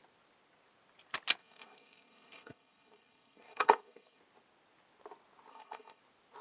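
Sharp clicks of side cutters working on automotive wiring: two close together about a second in and a louder one about three and a half seconds in. Between and after them, faint rustling as the wire ends are twisted together by hand.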